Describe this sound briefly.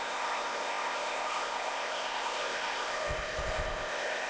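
Hair dryer running steadily: a constant rush of air with a steady motor whine.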